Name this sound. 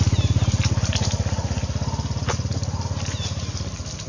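engine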